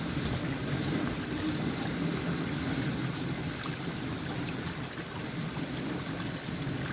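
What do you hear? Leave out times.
Steady rush of flowing stream water, with a few sharp clicks.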